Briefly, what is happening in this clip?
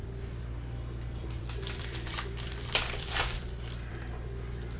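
Foil wrapper of a Topps Chrome baseball card pack crinkling and tearing as it is peeled open by hand.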